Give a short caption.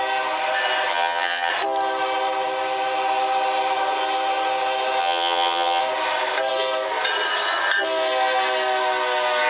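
Diesel locomotive air horn sounding a sustained chord of several tones, broken by a few short gaps.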